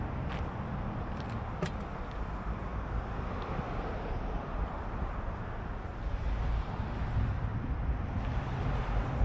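Steady rush of road traffic passing on a nearby highway, a continuous low rumble of tyres and engines, with a couple of faint clicks about a second and one and a half seconds in.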